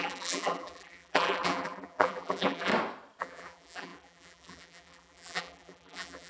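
Wooden boards, oak and MDF, knocking and sliding on a perforated workbench top as they are laid side by side and pressed together. The loudest knock comes suddenly about one and a half seconds in, with scraping after it, and a few lighter taps follow.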